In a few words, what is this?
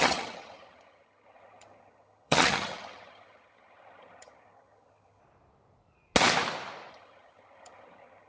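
pistol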